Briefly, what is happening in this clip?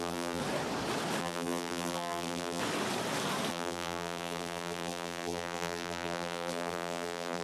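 Dense crowd chatter: many people talking at once, an even wash of indistinct voices.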